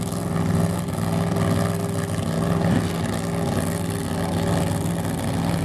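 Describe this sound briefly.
Drag-racing funny car's V8 engine idling steadily in a low, even note, without big revs.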